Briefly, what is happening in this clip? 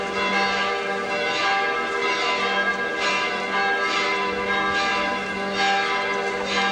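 Church bells pealing: several bells struck over and over, their tones ringing on and overlapping.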